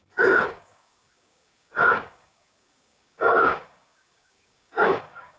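A person breathing hard, out of breath from climbing a steep trail: four loud puffs of breath about a second and a half apart.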